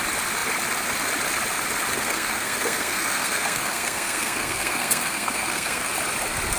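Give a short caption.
Shallow rocky stream rushing and splashing over boulders and small cascades: a steady, even rush of water.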